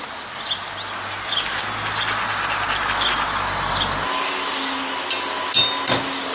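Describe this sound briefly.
Scattered light clicks and taps.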